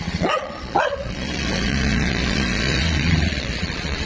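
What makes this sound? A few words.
dog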